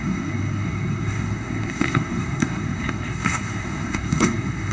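Tarot cards being handled and laid on a table: a few light clicks and taps of card on card, the loudest a sharp snap about four seconds in.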